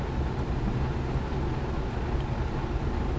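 Steady low hum with light background hiss, without clear clicks or handling sounds.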